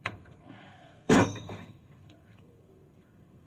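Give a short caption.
A scatter of separate metal clinks and knocks as parts of a homemade vertical centrifugal casting machine and steel tools on the bench are handled.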